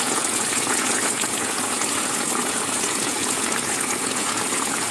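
Vegetable and tomato sauce simmering in a cast-iron frying pan: a faint, steady bubbling with a fine crackle.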